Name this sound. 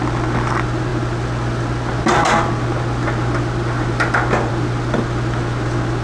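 pouring water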